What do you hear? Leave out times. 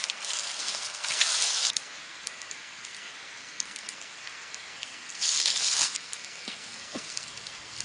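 Campfire embers under roasting fish crackling and hissing.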